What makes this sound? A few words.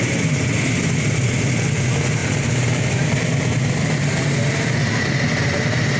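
motorcycle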